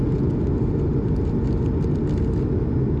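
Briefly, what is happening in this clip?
Steady low roar inside the cabin of an Airbus A220 in flight: its Pratt & Whitney PW1500G geared turbofan engines and the airflow over the fuselage, with a faint steady whine above the roar.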